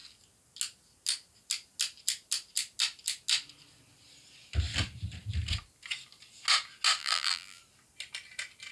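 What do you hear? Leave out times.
Small plastic toy beauty accessories, such as a doll's hair dryer, curling iron and hairbrush, being handled: runs of light sharp clicks and clatters, with a few dull thumps as pieces are set down on the table.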